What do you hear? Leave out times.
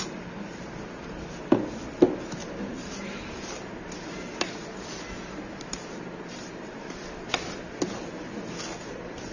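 A spoon stirring powdered sugar into ground semolina in a bowl: soft scraping with scattered light clicks and knocks of the spoon against the bowl, over a faint steady hum.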